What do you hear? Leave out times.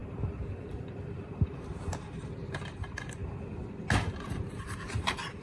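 Plastic DVD case being handled and opened.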